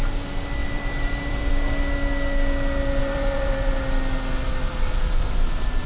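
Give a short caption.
Model airplane's motor whining steadily in flight, its pitch sinking slowly, over a steady low rumble.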